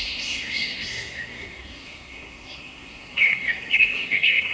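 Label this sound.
bird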